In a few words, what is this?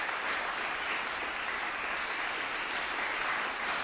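applause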